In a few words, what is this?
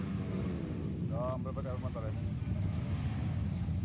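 motorcycle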